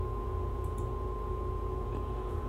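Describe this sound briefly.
A handful of faint computer-mouse clicks, spaced irregularly, as a Photoshop adjustment layer is switched on and off, over a steady electrical hum with a faint whine.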